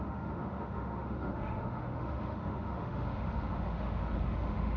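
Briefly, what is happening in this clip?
Engine of a Tenryu Hamanako Railroad diesel railcar, heard on board, running loudly under power.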